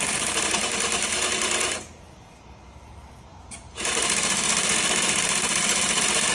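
Vintage Singer 47w70 darning machine sewing through denim with a fast, even needle rhythm while the jeans are rocked back and forth to darn a hole. It stops about one and a half seconds in, a click sounds, and it starts up again about three and a half seconds in and runs on steadily.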